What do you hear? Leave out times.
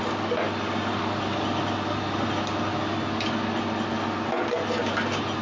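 Metal lathe humming steadily, with scattered light metallic clicks and taps as the stud and die nut are handled at the chuck.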